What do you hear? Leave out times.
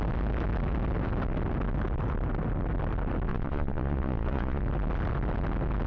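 Loud, steady wind rush and buffeting on the microphone of a small camera riding on an AXN Floater Jet RC foam plane in flight in strong wind, a dense low rumble with no clear motor tone.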